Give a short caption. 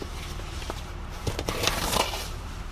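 Utility knife cutting and tearing a truck seat's upholstery cover away from the foam cushion, with irregular short scrapes, rips and clicks over a steady low hum.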